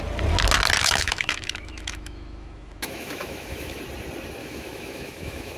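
A car tyre rolling over something brittle and crushing it, over the low rumble of the car. A few sharp cracks build to a dense burst of crunching and crackling about half a second in, then fade. After that only a faint steady background remains, with one short scrape near the end.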